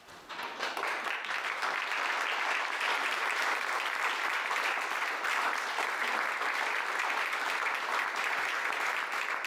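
Audience applauding. The clapping starts just under half a second in and carries on steadily.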